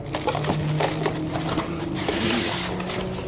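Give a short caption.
Plastic wrapping crinkling and polystyrene foam packing scraping against cardboard as a record player is slid out of its shipping box.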